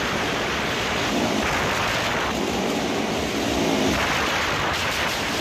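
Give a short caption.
Several motorcycles running hard around a wall-of-death drum, a loud, dense, distorted engine noise with no break.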